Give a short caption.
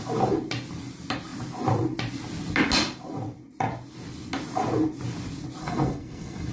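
Long, thin wooden rolling pin (oklava) rolled back and forth over a sheet of dough on a granite countertop.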